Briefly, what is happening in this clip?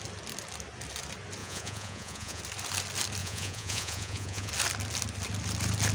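Thin plastic mailer bag rustling and crinkling as it is cut and torn open and a paper-wrapped box is pulled out, with several sharp crackles of plastic.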